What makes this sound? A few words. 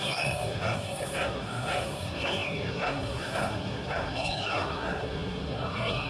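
animal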